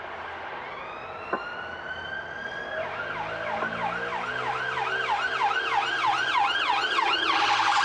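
Emergency vehicle siren growing louder: a rising wail, then a fast yelp of about three sweeps a second, switching near the end to an even faster warble. A single sharp click comes about a second in.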